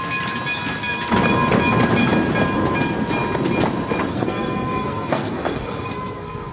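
Train running: a rumbling, clattering rail noise with a steady high tone over it. It swells about a second in and fades toward the end.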